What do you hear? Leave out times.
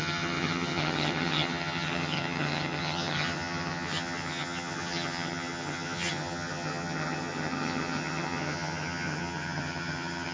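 Kubota M6040SU tractor's diesel engine running steadily under load as it pulls a rotary tiller through flooded paddy mud. It fades slowly as the tractor moves away.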